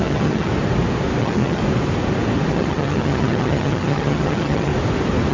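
River water rushing over rock ledges in small rapids and cascades: a steady, even rush of white water with no breaks.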